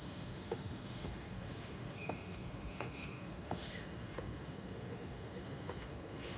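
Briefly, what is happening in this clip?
Steady high-pitched chorus of insects, with a few faint knocks scattered through it.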